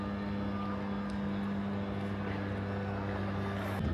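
Steady low engine hum of unchanging pitch, which cuts off abruptly near the end.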